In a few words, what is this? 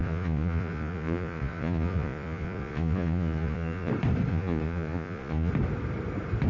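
fireworks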